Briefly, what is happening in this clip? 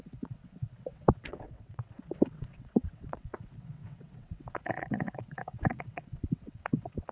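Bowel sounds from an overfull, bloated belly digesting a large junk-food meal: many quick, irregular gurgles and pops over a low steady hum.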